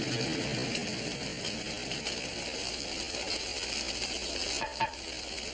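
A low, steady hiss with two short clicks about four and a half seconds in, and a sharper, louder noise right at the very end.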